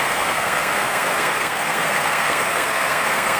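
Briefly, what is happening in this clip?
Heavy rain pouring onto wet paved ground: a steady, unbroken rush of splashing drops.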